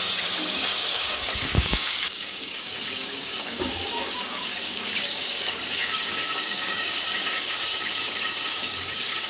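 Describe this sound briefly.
Chicken pieces sizzling steadily in hot oil in a wok, with a few knocks of a wooden spatula against the pan as pieces are lifted out.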